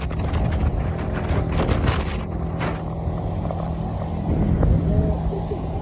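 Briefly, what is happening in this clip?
Motorcycle engine running steadily while riding at road speed, with wind buffeting the microphone in irregular gusts.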